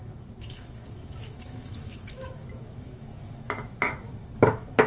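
Milk pouring faintly into a stainless steel mixing bowl of bread dough mixture, then a wooden spoon stirring it and knocking against the bowl's side four times, sharply, in the last second and a half.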